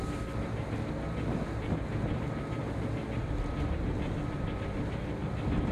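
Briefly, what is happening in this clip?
Steady low rumble of a small cruise ship's engines, with wind on the microphone, as the vessel pulls away from the dock.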